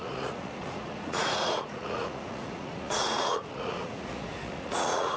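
A lifter breathing hard through reps of a T-bar row. There are three loud, sharp exhalations about two seconds apart, with quieter breaths in between.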